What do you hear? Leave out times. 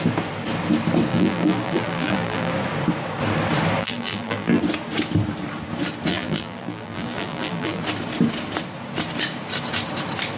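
Scales being scraped off a sea bream in a stainless steel sink.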